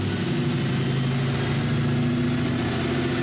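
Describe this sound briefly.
Supercharged LY6 6.0 L V8 with an LSA roots blower, in a Chevy Colorado on a chassis dyno, running on 87-octane fuel. It holds a steady speed.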